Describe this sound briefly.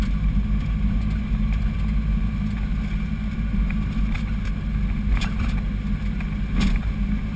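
Car engine droning steadily under load, heard from inside the cabin as the car climbs a steep mountain road, with a few sharp knocks along the way.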